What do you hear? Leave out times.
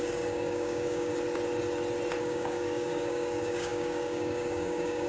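Steady machine hum made of a few even tones, with a few faint clicks over it.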